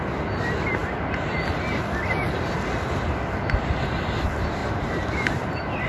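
A steady hiss, with faint short bird chirps every second or two and a few light clicks.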